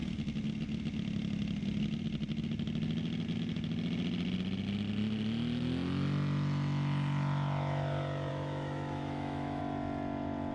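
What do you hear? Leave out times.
Saito FG-60R3 60cc three-cylinder gas radial engine of a large RC P-47 model running.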